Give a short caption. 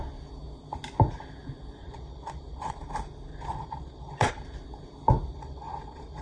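Small kitchen knife tapping and scraping on a plastic cutting board while splitting a vanilla bean lengthwise: about five sharp clicks and knocks.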